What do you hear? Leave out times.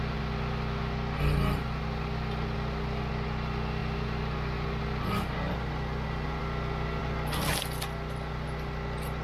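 Gas engine of a Wolfe Ridge 28 Pro hydraulic log splitter running steadily, with a few sharp knocks and cracks as rounds are set on the beam and split.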